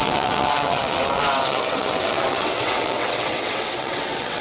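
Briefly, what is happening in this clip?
Boeing 787 flying low overhead on approach with its ram air turbine deployed.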